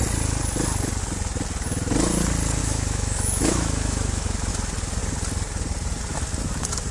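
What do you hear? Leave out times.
Trials motorcycle engine running at low revs over a rough forest trail, heard from the bike itself, with the bike rattling and knocking over bumps.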